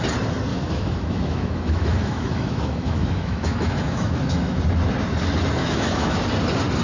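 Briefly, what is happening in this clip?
Double-stack intermodal well cars rolling past close by: a steady rumble of steel wheels on rail, with scattered clanks and clicks as the wheels pass over the track.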